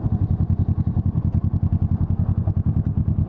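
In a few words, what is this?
motorcycle engine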